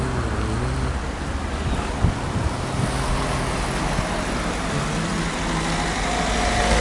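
Road traffic passing close by, over a constant low rumble. About three-quarters of the way through, one vehicle's engine swells as it goes past.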